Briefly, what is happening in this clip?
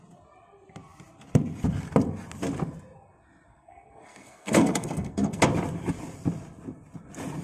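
Hollow knocks and thumps from hands working inside a washing machine's plastic tub around the newly fitted buffer.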